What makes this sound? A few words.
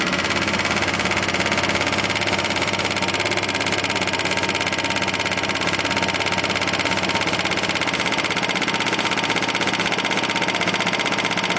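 scooter engine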